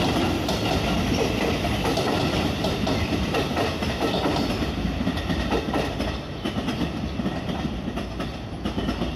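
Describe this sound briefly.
JR West 221 series electric train running along the tracks, its wheels clacking fast and rhythmically over rail joints and points. Two steady motor tones sound.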